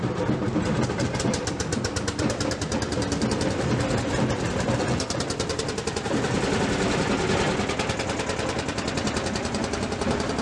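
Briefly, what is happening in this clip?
Vintage tractor engines running as the tractors drive slowly past, with a rapid, even exhaust beat.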